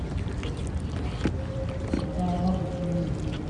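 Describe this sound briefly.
Stray cats faintly chewing and crunching food, with scattered small clicks of biting.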